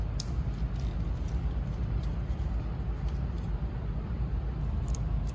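Small plastic clicks from a wiring connector housing and its terminals being handled, once near the start and several near the end, over a steady low background rumble.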